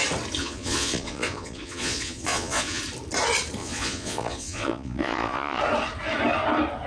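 Grain poured from a bowl into water in a large aluminium pot, with the bowl clinking sharply against the metal rim a few times. In the last couple of seconds a hand stirs and swishes the water in the pot.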